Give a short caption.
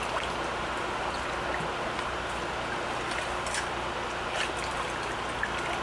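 Water of a shallow stream trickling steadily, with a few short splashes and knocks as people wade and work nets in it.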